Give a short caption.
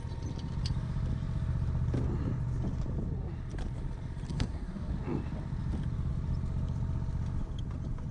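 Dixon mower's engine running at high speed.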